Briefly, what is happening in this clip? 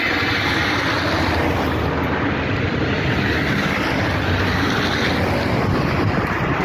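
Wind blowing across the microphone, a steady noisy rush with no speech.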